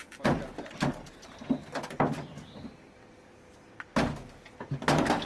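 Sharp metal knocks and clanks as a crashed car's crumpled bonnet and front bodywork are worked on by hand. A few single hits come about half a second apart, then after a quieter stretch a busier run of bangs near the end.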